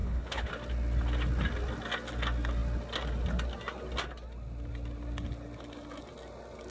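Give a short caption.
Mini excavator's diesel engine running and working harder at times while the bucket digs into a tree stump's roots in dirt, with many sharp clanks, knocks and cracks from the bucket, soil and roots.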